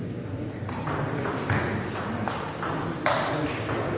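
Table tennis rally in doubles play: the ball clicks back and forth off paddles and table in a quick, irregular series of sharp ticks that starts about a second in.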